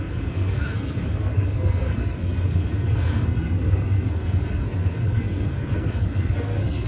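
BNSF double-stack intermodal train's well cars rolling past, a steady low rumble of steel wheels on rail, with a few faint short squeals.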